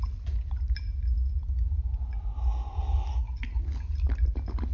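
Close-miked sipping and swallowing from a cut-crystal tumbler, with small wet mouth clicks and light clicks of the glass. A steady low drone runs beneath.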